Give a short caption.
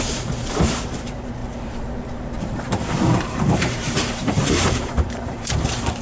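Trading-card packs being opened and cards handled: wrappers crinkling and tearing, cards sliding and tapping.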